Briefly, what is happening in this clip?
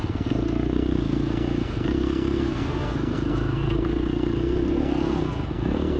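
Dirt bike engine running hard under the rider, the throttle rolled off briefly and opened again several times, with clatter from the bike over rough off-road trail.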